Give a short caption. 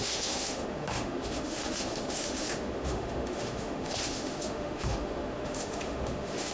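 Trading cards in plastic sleeves being handled and sorted: irregular plastic clicks, taps and rustles as cards are slid through the fingers and set down in stacks.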